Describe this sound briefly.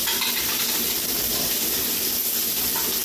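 Orange and red peppers sautéing in a pan: a steady sizzle.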